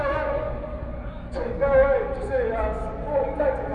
Executive Yuan, Taipei City - Student activism
Student activism, Walking through the site in protest, People and students occupied the Executive Yuan
Zhongzheng District, Taipei City, Taiwan, 23 March